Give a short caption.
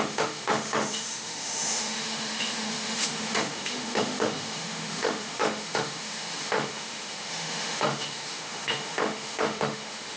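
Meat cleaver chopping chicken on a round wooden chopping block.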